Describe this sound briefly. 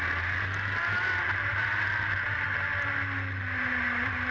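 Dirt-track race car engine heard from inside the cockpit as it laps the oval. The engine revs up along the straights and eases off into the turns.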